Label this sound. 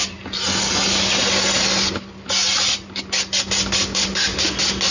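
aerosol spray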